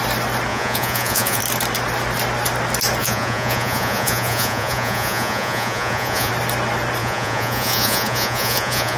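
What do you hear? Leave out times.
Scissors cutting construction paper.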